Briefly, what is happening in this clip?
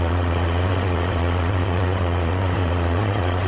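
Heavy diesel truck engine idling steadily.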